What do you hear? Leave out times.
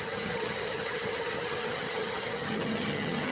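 Bandsaw running and cutting through a thick laminated wooden boat stem.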